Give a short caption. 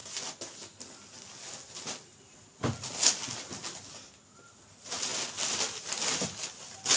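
Cotton handloom tant sarees being unfolded and laid out by hand: the cloth rustles and flaps in irregular bursts with quieter stretches between.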